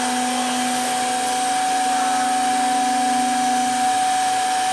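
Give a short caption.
Multi-spindle CNC mortising machine running, its spindle motors giving a steady whine of several constant tones over a rushing noise as they cut mortises into wooden rails.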